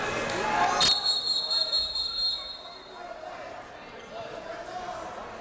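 Referee's whistle blown once about half a second in: a sharp start, then a high steady tone that lasts about two seconds, stopping the wrestling. Crowd shouting and chatter come before it.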